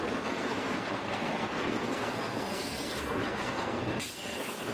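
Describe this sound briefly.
Cars of a double-stack intermodal container train rolling past at speed: a steady, loud rumble and rattle of steel wheels on the rails.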